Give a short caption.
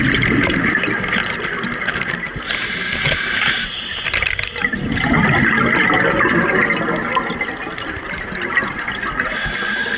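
Scuba breathing heard through the water.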